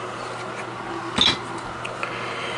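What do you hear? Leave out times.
Paint being worked onto a stretched canvas.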